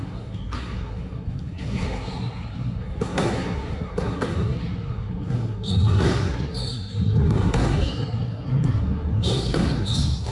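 Squash rally: the ball is struck by rackets and smacks off the court walls and floor in irregular sharp hits a second or two apart, with short squeaks of shoes on the wooden floor.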